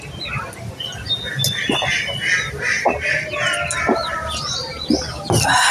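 Chickens clucking and small birds chirping, with a few sharp knocks and, near the end, a short loud noisy burst.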